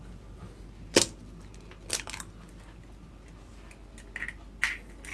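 An egg being cracked into a stainless-steel mixing bowl. There is a sharp tap about half a second in, a couple of small cracks a second later, and soft shell and hand handling noises near the end.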